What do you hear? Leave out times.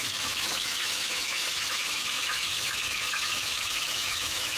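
Katla fish steaks sizzling steadily as they fry in hot oil in a kadai.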